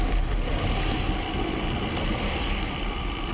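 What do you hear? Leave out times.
Wind rushing over the microphone of a camera riding along with a group of road cyclists, mixed with road and traffic noise.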